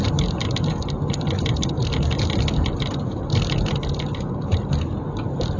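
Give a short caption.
Steady road and engine rumble inside a moving car's cabin, with frequent small clicks and rattles over it.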